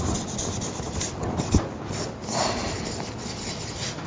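Marker pen writing on a paper flip chart: a run of short scratchy strokes with brief pauses between them, and a single light knock about two seconds in.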